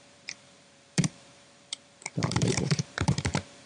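Computer keyboard keystrokes: one sharp key click about a second in, then a quick run of keystrokes in the second half as a short word of code is typed and the file saved.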